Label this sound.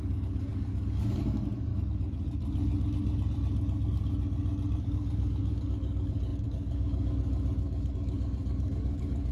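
car engine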